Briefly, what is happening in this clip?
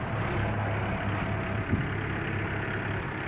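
Kubota M108S tractor's diesel engine idling steadily.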